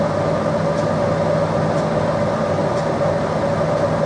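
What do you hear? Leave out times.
Steady machine hum with a constant low tone and a fainter higher tone above it, with a couple of very faint ticks.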